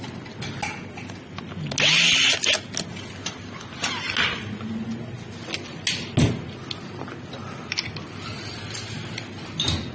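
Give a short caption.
Clicks and knocks of a camera fluid head's plastic and metal parts being handled and fitted onto its mounting plate.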